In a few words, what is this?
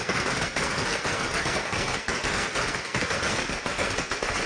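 firecrackers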